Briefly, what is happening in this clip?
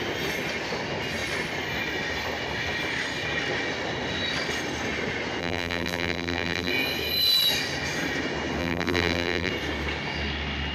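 A diesel passenger train approaches with its engine droning low.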